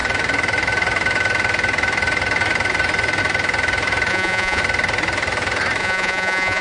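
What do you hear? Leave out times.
Mahindra 475 DI tractor's four-cylinder diesel engine idling steadily, with a steady high whine running over it.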